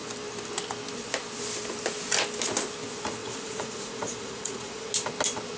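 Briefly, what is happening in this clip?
Scattered light clicks and taps of small parts or tools being handled on a workbench.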